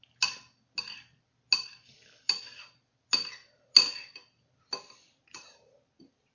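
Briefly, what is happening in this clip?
Spoon clinking against a cereal bowl while eating.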